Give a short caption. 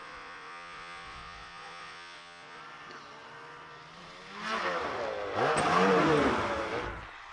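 Snowmobile engines revving up and down as sleds ride past on the snow.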